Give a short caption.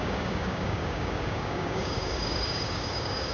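Boeing 787-8 airliner's Rolls-Royce Trent 1000 engines at low thrust as it rolls slowly on the runway after landing: a steady noise that slowly gets quieter.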